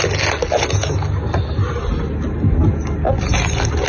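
Cardboard box and plastic wrapping being handled and pulled open: irregular rustles, crinkles and small clicks, thickest in the first second and sparser after.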